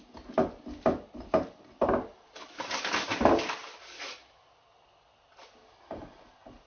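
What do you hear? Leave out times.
Flour-and-water tortilla dough being mixed in a bowl: irregular knocks and scraping.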